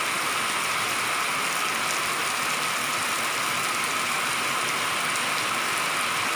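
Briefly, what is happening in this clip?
Heavy tropical downpour: loud, steady rain falling on roofs, vehicles and pavement, an unbroken hiss with no let-up.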